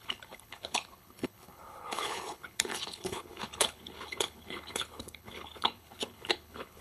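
Close-miked biting and chewing of a loaded Dorito-style tortilla chip: irregular, sharp crunches and crackles, densest about one and a half seconds in.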